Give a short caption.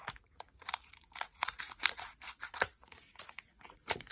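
Yu-Gi-Oh! booster pack foil wrappers being torn open and crinkled, in crackly bursts with short quiet pauses between.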